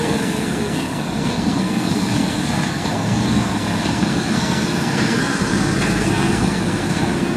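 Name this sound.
truck engine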